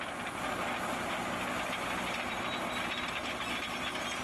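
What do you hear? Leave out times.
Shantui SD22 crawler bulldozer's diesel engine running steadily under load as the machine rips through dry dirt, with a constant hissing mechanical noise.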